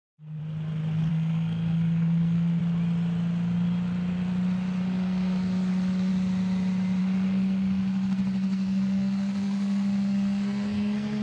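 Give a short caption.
Dodge Ram diesel pulling truck at full throttle, dragging the sled.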